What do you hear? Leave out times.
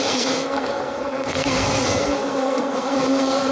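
Honey bees buzzing in a steady drone around an open nucleus hive as its frames are lifted out.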